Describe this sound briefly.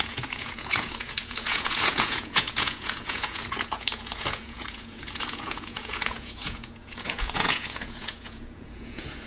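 Shiny foil wrapper of a 2011-12 Panini Titanium hockey card pack crinkling in quick, sharp crackles as it is torn open and worked by hand.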